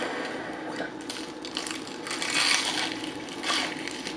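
Crisp breading of Jollibee spicy fried chicken crunching as it is bitten and chewed, with the loudest crunches a little past halfway through.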